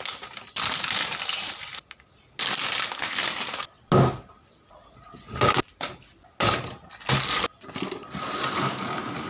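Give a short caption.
Plastic model kit packaging handled by hand: clear plastic bags of parts runners crinkling, paper instruction booklet rustling and cardboard box shuffled, in irregular bursts.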